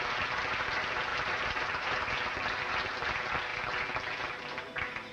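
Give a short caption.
Audience applauding an award recipient.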